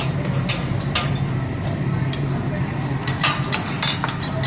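Metal spatulas clicking and scraping on a steel flat-top griddle, irregular strikes that come thicker about three and a half seconds in, over a steady low hum.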